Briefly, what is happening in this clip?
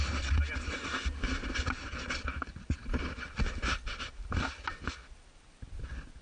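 Wind buffeting an action camera's microphone in an uneven low rumble.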